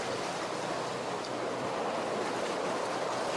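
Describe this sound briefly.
Boat engine humming steadily over the rush of surf and wind.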